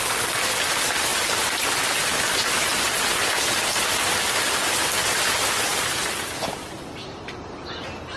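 Water from a plastic watering can pattering onto soil and dry leaves: a steady hiss of many small drops that falls away sharply about seven seconds in.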